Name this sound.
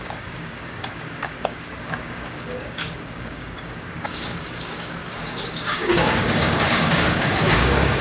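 deep fryer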